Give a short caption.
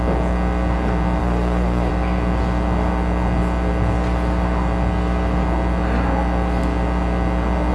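Steady electrical mains hum on the sound system's feed, with a few faint rustles.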